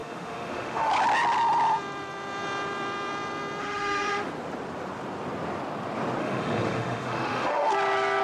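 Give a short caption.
City street traffic with car horns honking.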